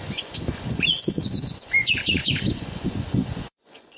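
Songbirds chirping and singing in quick, overlapping notes over a low rustling, cutting off suddenly just before the end.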